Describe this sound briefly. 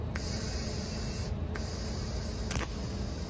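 Robotic arc welding.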